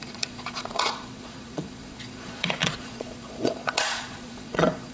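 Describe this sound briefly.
Clear hard plastic receiver cases being opened and handled: irregular sharp plastic clicks and knocks as the lids come off and the boxes are put down.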